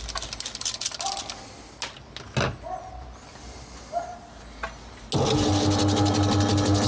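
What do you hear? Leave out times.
Scattered clicks and knocks as a bowling ball is handled on a ball spinner.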